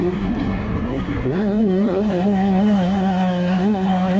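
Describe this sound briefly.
KTM 125 SX two-stroke motocross engine revving hard under throttle, its pitch wavering as the throttle is worked.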